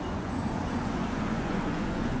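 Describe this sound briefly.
Steady city street noise from road traffic, with indistinct voices mixed in.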